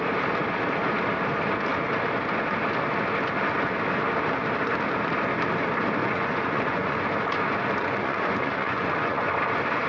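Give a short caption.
Car driving on wet road in the rain: steady hiss of tyres on wet pavement and rain.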